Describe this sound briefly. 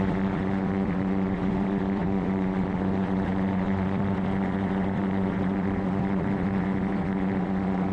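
Aerolite 103 ultralight's engine and pusher propeller throttled up to full power for takeoff.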